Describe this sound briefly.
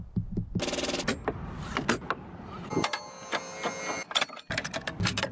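Handling noises.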